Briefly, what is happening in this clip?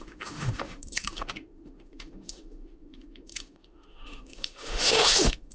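Close-miked chewing and crunching of crispy fried food, many crisp crunches in quick succession.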